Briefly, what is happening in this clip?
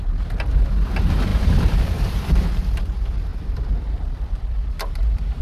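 Chevrolet truck driving slowly over a muddy, puddled dirt trail, heard from inside the cab as a steady low rumble of engine and tyres.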